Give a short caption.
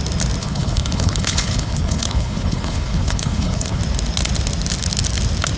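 Open bonfire of old barn boards burning: scattered sharp crackles and pops over a steady low rumble.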